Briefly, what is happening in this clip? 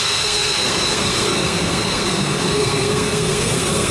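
Twin Pratt & Whitney F119 turbofans of an F-22 Raptor running at taxi power: a steady high whine over a rumble.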